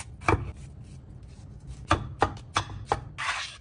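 Red bell peppers being cut up on a wooden cutting board: sharp knocks of the knife on the board, several in quick succession in the second half, then a brief scrape across the board near the end as it is swept clear.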